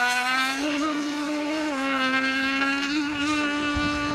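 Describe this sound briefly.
A racing model hydroplane's motor whining at speed, its pitch dropping and climbing with the throttle and as the boat passes. It holds a steady high note for a long stretch.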